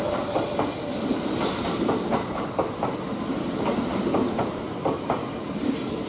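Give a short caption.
Kintetsu 22000 series ACE limited-express electric train pulling out and accelerating away: steady motor hum, wheels clacking over rail joints, a few hisses, all fading as the train leaves.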